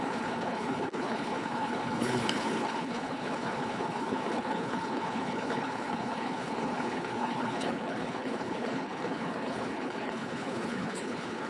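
Steady background hiss with a thin, steady hum that cuts off about seven and a half seconds in, and one brief knock near the start.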